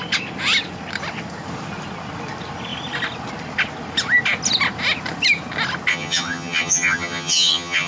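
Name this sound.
birds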